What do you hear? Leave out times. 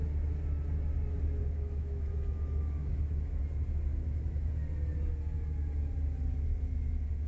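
Alexander Dennis Enviro400 MMC double-decker bus's diesel engine under way, a heavy steady low drone and rumble.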